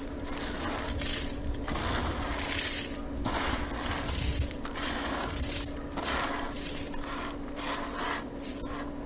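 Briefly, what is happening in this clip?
Coconut-shell charcoal pieces clinking and scraping against each other in a filter barrel, in irregular rattles and crunches.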